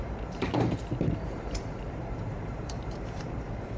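A few clicks and knocks from handling the opened plastic casing of a Xiaomi handheld air pump and a tool against it, the loudest less than a second in and another soon after, then a few faint ticks.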